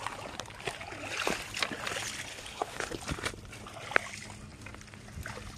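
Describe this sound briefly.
Water splashing and sloshing as a big rohu is hauled by hand out of the shallows, mixed with irregular slaps and rustling as the fish thrashes and is carried onto the grassy bank.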